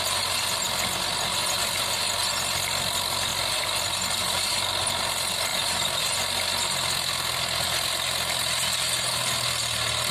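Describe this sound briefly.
Mahindra Yuvo tractor's diesel engine running steadily while it drives a 7-foot rotavator through hard soil.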